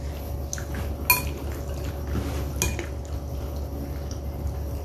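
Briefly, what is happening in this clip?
Chopsticks and a metal spoon clinking sharply against a ceramic noodle bowl, several separate clinks with a short ring, between quieter slurping and chewing of noodles. A steady low hum sits underneath.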